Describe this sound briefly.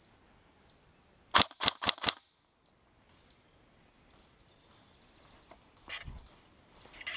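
Airsoft guns firing.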